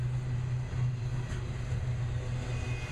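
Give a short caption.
Double-stack intermodal well cars loaded with containers and trailers rolling past, a steady rumble and clatter of steel wheels on the rails.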